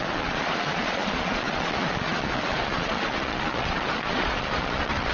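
Steady rushing of running water from a stream, an even hiss with no breaks.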